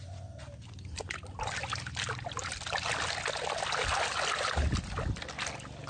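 A hand swishing and splashing in a metal basin of foamy water, washing a muddy toy; it is quiet at first and the sloshing starts about one and a half seconds in.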